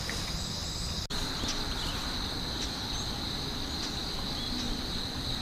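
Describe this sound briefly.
Insects trilling steadily in one high, unbroken drone.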